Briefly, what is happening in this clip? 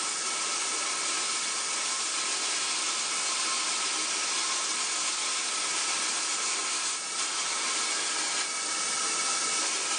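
Blast-cabinet gun running continuously, a steady hiss of compressed air and abrasive media stripping old red paint and rust from a pressed-steel toy body.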